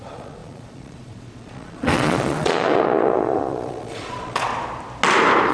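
Baseball smacking into a leather catcher's mitt twice, about two and a half seconds apart: sharp pops, each followed by a long echo off the hall.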